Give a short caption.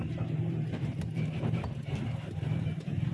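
A steady low mechanical hum, with short knocks from a cleaver chopping fish on a wooden block.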